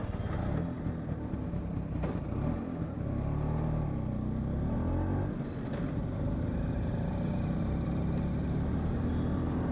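LML NV scooter's two-stroke engine pulling away and accelerating, its pitch rising and falling through the gear changes, then running steadily at cruising speed.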